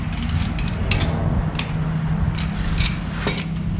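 Ratchet wrench clicking in short, irregular strokes as two nuts are tightened against each other on a threaded rod, locking them together. A steady low hum runs underneath.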